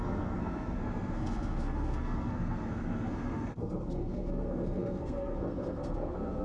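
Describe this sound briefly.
Narrow-gauge train running on the rails, a steady rumble and rattle.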